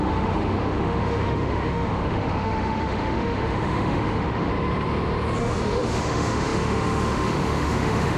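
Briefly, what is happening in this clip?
Go-kart motor heard on board during a race lap.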